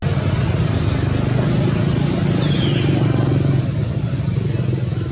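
Steady low drone of a motor vehicle engine running, cutting in after a split second of dead silence.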